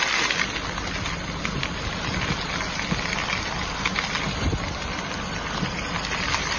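Steady rushing noise of heavy rain and a swollen river in flood, with wind buffeting the microphone in a fluctuating low rumble.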